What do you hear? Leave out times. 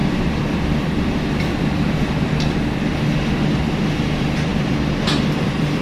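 A steady low machine hum runs without a break.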